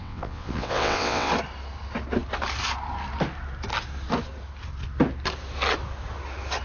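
A hand tool scraping and rubbing on the insulated wall during base coat work: one longer scrape about a second in, then a run of short strokes, over a steady low hum.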